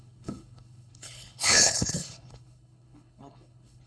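Handling noise as the phone is moved and set down: a loud rustle about two seconds in, a sharp knock right after it, and a few light ticks, over a steady low hum.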